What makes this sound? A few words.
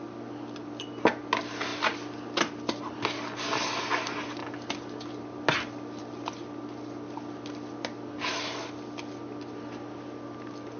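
batter frying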